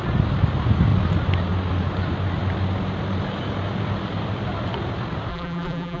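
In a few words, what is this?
wind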